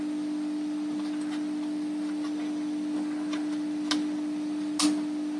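Small clicks and taps from fingers handling a circuit board while a new capacitor's leads are pushed into its holes: a light click about three and a half seconds in and one sharp click about four and a half seconds in, over a steady hum.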